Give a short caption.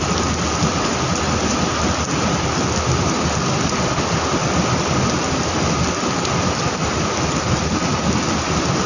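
Heavy rain falling steadily on trees and grass: a dense, even hiss that holds at one level throughout.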